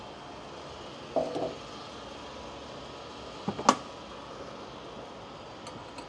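Handling a diesel pump nozzle and an excavator's fuel cap: a short knock that rings briefly about a second in, then a sharp plastic-and-metal clack about three and a half seconds in as the nozzle is lifted from the pump, and a few light taps near the end as it goes into the filler neck, over steady background noise.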